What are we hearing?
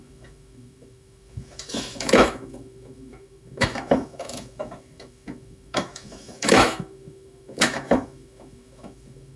Sound effects > Objects / House appliances
DOORAppl-Samsung Galaxy Smartphone Copier, Open, Close Nicholas Judy TDC
A copier door opening and closing.
foley, open, Phone-recording